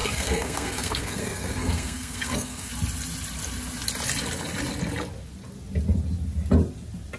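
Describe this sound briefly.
Tap water running into a sink while hands squeeze and wash sliced banana heart in a stainless steel bowl.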